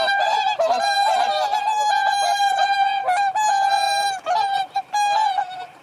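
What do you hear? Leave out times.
A flock of swans calling.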